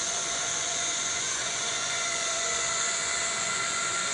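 Large bandsaw resawing a thick, wide board on edge against a resaw fence: a steady noise of the running saw and blade cutting, with a faint steady whine over it.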